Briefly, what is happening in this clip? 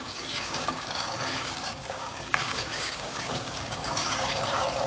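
Peeled almonds frying in oil and butter in a pan, sizzling while a wooden spoon stirs them, with scraping and light knocks of the spoon against the pan.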